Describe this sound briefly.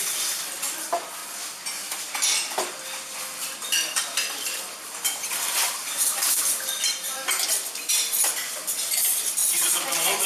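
Metal forks and a spoon clinking and scraping against ceramic plates, bowls and a soup cup as two people eat, in irregular sharp taps.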